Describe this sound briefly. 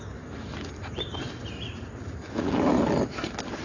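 Hands handling a nylon backpack.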